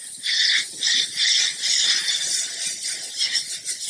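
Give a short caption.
Airbrush spraying a light mist of thin clear tint paint, a faint airy hiss in short trigger-pulled bursts.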